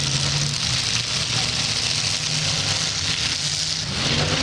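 V8 demolition derby cars' engines running hard on a dirt track, a loud steady mix of exhaust noise from several cars, with one engine revving up in pitch near the end.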